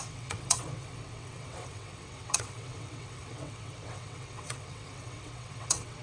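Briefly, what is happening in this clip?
Battery spot welder firing its pulses through handheld probes, tacking a tin strip onto a lithium-ion cell terminal.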